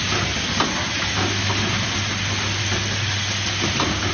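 Steady hiss with a constant low hum from workshop machinery running in the background of a saw-blade grinding shop.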